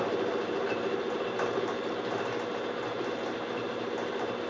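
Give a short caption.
Milling machine running a gear cutter through the teeth of a spur gear rebuilt with TIG-welded silicon bronze, coolant flowing over the cut: a steady machine hum at a constant pitch.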